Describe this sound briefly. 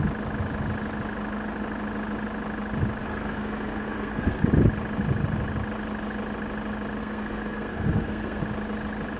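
A steady mechanical hum with several fixed tones, broken by a few brief low thumps.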